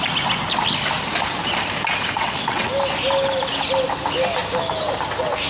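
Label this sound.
footsteps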